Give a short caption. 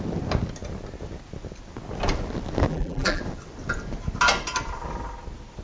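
Hand tools working metal shift-linkage parts under a car: scattered metallic clicks, knocks and clanks.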